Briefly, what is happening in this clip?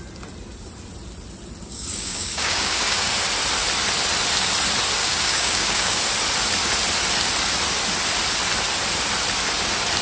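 A thin stream poured onto crumpled clear plastic wrap makes a steady, rain-like patter.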